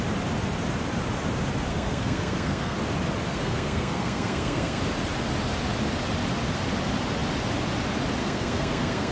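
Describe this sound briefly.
Whitewater cascades of a mountain creek rushing over mossy boulders: a steady, unbroken roar of falling water.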